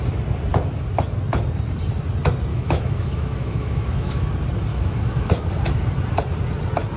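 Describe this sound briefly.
Cleaver chopping roast meat: a dozen or so sharp chops at an uneven pace.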